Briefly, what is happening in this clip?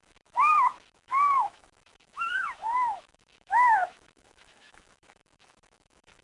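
Newborn kittens mewing.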